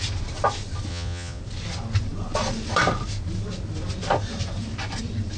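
Several light knocks and clicks as a small wooden computer case is handled and turned over, the sharpest about three seconds in, over a steady low hum.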